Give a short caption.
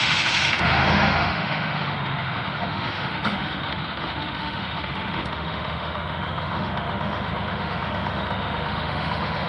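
Diesel engines of a backhoe loader and farm tractors running.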